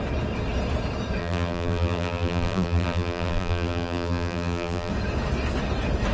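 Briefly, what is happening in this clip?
City bus driving along a street, a steady low engine and road rumble with occasional knocks and rattles.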